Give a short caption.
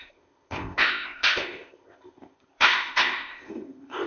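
Wooden Irish fighting sticks (bata) clacking together in sparring.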